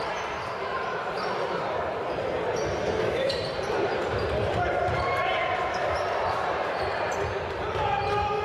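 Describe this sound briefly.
Basketball dribbled on a hardwood gym floor during live play, under a steady din of player and crowd voices echoing in the gym.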